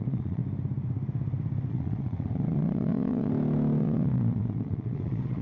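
Engines of road traffic running close by, loud and steady. About two and a half seconds in, one engine rises in pitch as it revs up, holds, then drops away again near the end.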